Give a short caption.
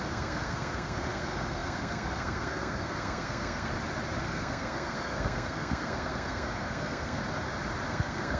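Waterfall plunging onto rock and a pool: a steady, loud rush of falling and splashing water.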